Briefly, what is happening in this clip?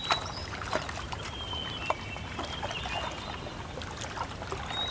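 Water splashing and lapping as a spot-necked otter swims and paddles at the surface.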